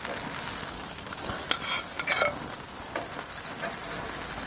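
Steady sizzling of food frying on a hot grill. About one and a half and two and a half seconds in come a few sharp clinks that ring briefly.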